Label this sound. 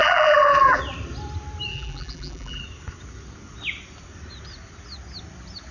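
rooster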